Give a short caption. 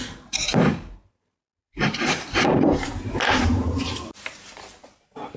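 Pencil scratching across the grain of a slice of eucalyptus wood as a design is sketched.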